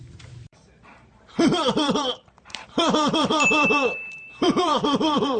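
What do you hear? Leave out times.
A person laughing hard in quick, repeated bursts.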